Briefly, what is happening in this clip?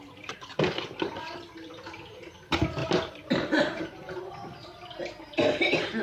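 Cloth snake bag being lifted out of a plastic tub and handled: about five sharp rustles and knocks, each ringing on briefly.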